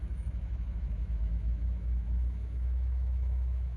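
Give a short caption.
Heavy snow-removal machine's engine running as it comes up the road, mixed with passing road traffic.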